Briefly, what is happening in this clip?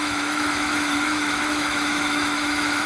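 Vitamix blender motor running steadily, blending a broccoli-and-cheese soup, with one steady pitched hum over an even whir. It is a long continuous run, the kind that heats the soup in the jar.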